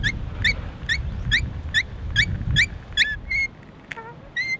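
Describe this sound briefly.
Hand brace turning an auger bit into wood.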